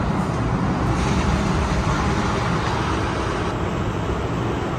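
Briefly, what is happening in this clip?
Hong Kong MTR M-Train electric multiple unit running at speed through a tunnel, heard from inside a passenger car: a steady rumble of wheels on rail and running gear.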